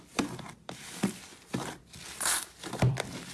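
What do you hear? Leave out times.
Hands squishing, poking and pulling apart slime, making runs of sticky crackling clicks and pops.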